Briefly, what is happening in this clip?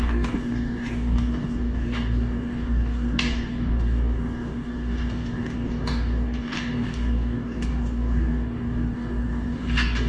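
A steady low machine hum, with scattered light clicks and taps.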